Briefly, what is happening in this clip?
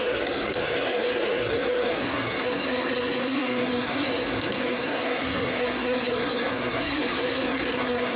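3D printer's stepper motors whining steadily as the machine moves.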